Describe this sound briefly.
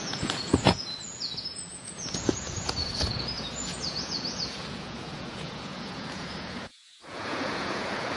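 Small birds chirping in bursts over the steady rush of a forest creek and small waterfall.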